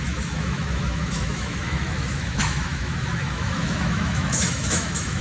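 Steady low rumble of buffet-room ambience, with a few sharp clinks about two and a half and four and a half seconds in.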